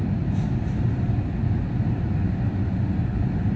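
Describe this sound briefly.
Steady low vehicle rumble heard from inside a parked car's cabin, even and unchanging throughout.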